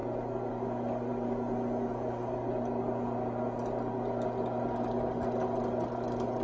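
Drill press motor running steadily with a constant hum while a twist drill bores through a flat metal piece. From about three and a half seconds in, faint scratchy ticks of the bit cutting and throwing off curled chips join the hum.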